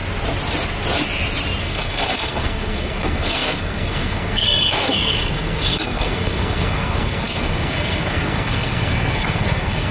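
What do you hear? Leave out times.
A steady low rumble of street traffic, with scattered sharp clicks and scrapes as a metal pizza wheel cutter rolls through baked crust and knocks against the cardboard box and steel counter.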